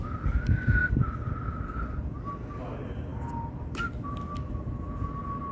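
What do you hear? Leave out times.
A person whistling a slow tune of long held notes with small slides between them, with a couple of sharp clicks.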